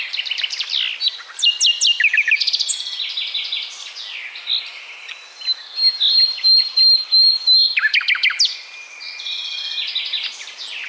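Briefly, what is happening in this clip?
Common nightingale singing: varied phrases of clear whistles, sliding notes and very fast rattling trills of repeated notes, with short pauses between phrases.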